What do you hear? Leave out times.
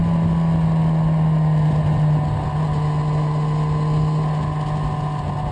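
Motorcycle engine running under way, its note steady but shifting slowly in pitch.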